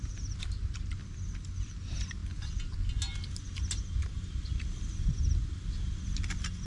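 Wind rumbling on the microphone, with scattered light clicks and taps of shells being handled and pried open with a knife. Faint high chirps come a few times.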